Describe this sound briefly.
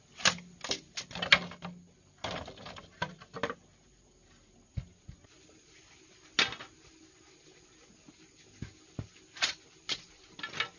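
Irregular sharp knocks and taps, some single and some in quick clusters, over a steady high insect drone such as crickets.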